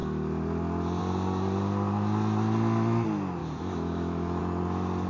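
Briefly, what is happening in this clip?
1985 Honda Rebel 250's air-cooled parallel-twin engine pulling the bike up through the gears.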